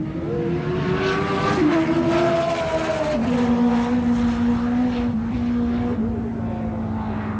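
Tuned street drag-racing motorcycle launching down the strip at full throttle. Its engine note climbs and drops sharply at an upshift about one and a half seconds in, climbs and drops again at a second upshift about a second and a half later, then holds a steady note.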